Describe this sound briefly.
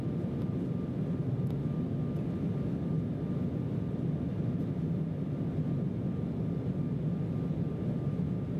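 Cabin noise inside an Embraer ERJ-170 jet during takeoff and initial climb. Its two GE CF34-8E turbofan engines at takeoff thrust give a steady deep rumble, with a faint steady whine.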